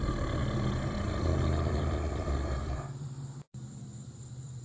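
A deep, growling monster roar rising from the bushes, with a heavy low rumble. It lasts about three seconds and then cuts off.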